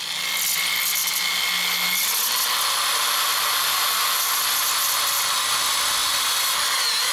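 Electric drill running steadily with a 1/8-inch bit cutting a hole through a thin metal antenna element tube held in a vise. It starts right at the beginning and holds at a steady pitch and level throughout.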